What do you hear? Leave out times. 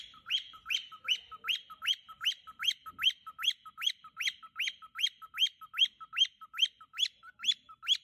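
Cockatiel singing.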